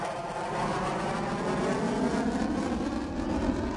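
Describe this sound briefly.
Aermacchi MB-339 jet of the Frecce Tricolori display team flying overhead, its turbojet running loud and steady, the sound slowly sweeping in pitch as the aircraft passes and turns.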